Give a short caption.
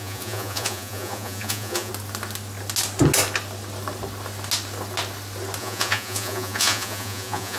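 Blanched almonds frying in melted butter in a non-stick frying pan, stirred with a silicone spatula.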